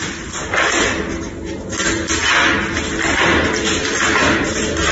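Pages of a Bible being turned by hand: a series of soft papery rustles and swishes, several page flips in a row.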